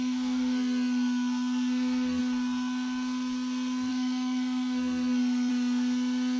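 Random orbital sander running steadily, its pad pressed against a plastic helmet piece: a constant motor hum with a hiss of sanding over it.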